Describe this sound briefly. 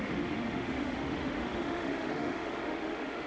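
Cologne Stadtbahn light-rail train running in an underground station.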